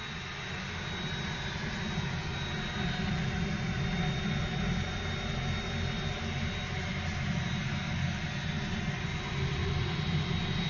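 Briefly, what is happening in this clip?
Voron 2.4 R2 3D printer running.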